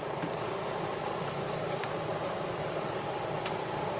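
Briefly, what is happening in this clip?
Steady background hum.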